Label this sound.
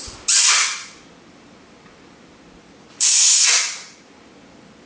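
human hiss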